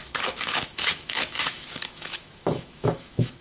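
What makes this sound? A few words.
playing cards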